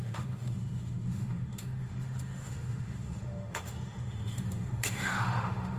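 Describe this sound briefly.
A spatula stirring shrimp in bubbling tomato-butter sauce in a pan, with a few sharp knocks and scrapes against the pan, over a steady low hum.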